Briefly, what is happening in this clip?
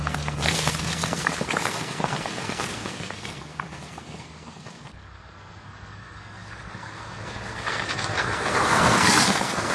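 Volkswagen Golf IV estate driving by.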